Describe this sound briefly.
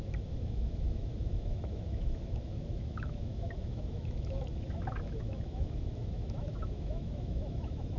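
Steady low rumble of wind and sea noise on an open fishing boat, with a few faint knocks.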